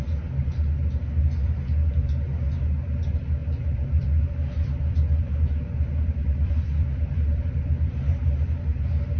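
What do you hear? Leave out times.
Electric fan running with a steady low hum.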